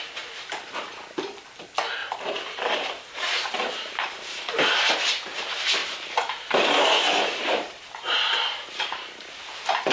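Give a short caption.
Paint roller spreading RedGard liquid waterproofing membrane over cement board, in a run of irregular short strokes.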